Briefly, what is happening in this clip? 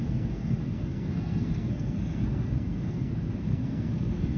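Steady low roar inside the passenger cabin of a Boeing 737 Next Generation airliner in flight on approach, its engines and the rushing air heard through the fuselage.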